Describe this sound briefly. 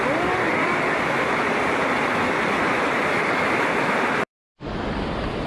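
Fast-flowing muddy floodwater rushing along a street, a dense steady rush of water.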